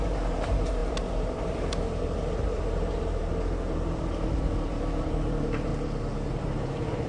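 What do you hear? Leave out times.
A steady mechanical hum with pitched tones that drift slightly.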